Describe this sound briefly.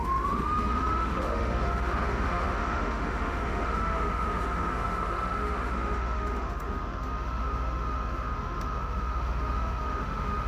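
Heritage diesel train running.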